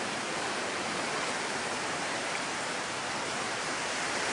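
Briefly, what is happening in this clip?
Ocean surf.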